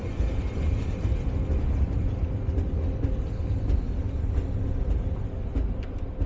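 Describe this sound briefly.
Appenzeller Bahnen rack train running, heard from inside the car: a steady low rumble with an even hum from the drive.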